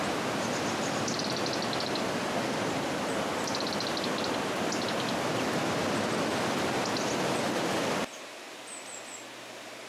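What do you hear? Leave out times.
Steady rushing outdoor background noise.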